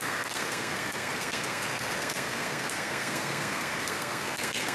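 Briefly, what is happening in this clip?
Steady rain pattering on the corrugated metal roof and walls of a covered railway platform and corridor.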